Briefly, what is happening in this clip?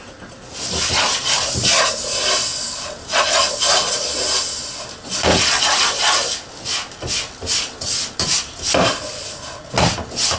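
Wooden spatula stirring and scraping a dry, crumbly gram-flour mixture around a nonstick pot.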